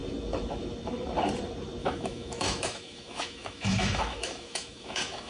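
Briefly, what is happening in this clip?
Light clicks and taps as hands handle wires and small LED circuit boards inside a hollow plastic star-shaped lamp shell.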